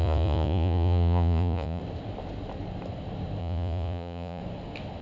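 Sport motorcycle engine idling with a low, steady rumble that drops in level about two seconds in and swells briefly again near four seconds, with a few light clicks in the first two seconds.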